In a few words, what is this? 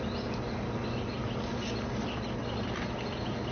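hand mixing food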